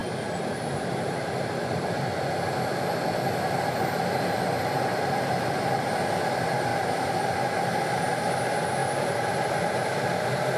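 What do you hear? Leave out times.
Bell 427 helicopter's Pratt & Whitney PW207D turboshaft engine starting up.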